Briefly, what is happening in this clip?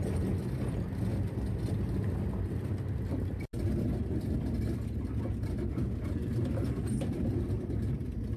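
Steady engine and tyre rumble of a vehicle driving on an unpaved gravel road, heard from inside the cab.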